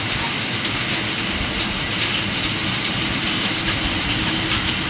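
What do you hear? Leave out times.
A train of yellow track-maintenance hopper wagons rolling past at close range, making a steady noise of wheels on the rails.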